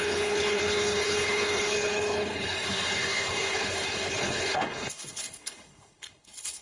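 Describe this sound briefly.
Stationary thicknessing machine with dust extraction running loud and steady as an end-grain board is fed through, its pitch shifting slightly under load.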